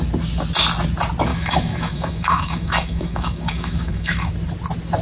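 Close-miked chewing of a bunless burger: faint wet mouth smacks and clicks at irregular intervals, a few sharper than the rest.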